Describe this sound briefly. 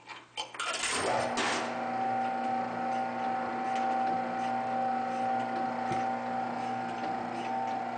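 Motor-driven cutaway motorcycle engine display model starting up.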